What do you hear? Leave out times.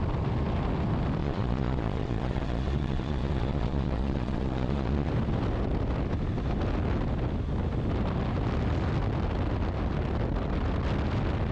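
Motorcycle riding at road speed: steady wind rush on the microphone over the running inline-four engine of a Honda CB650R.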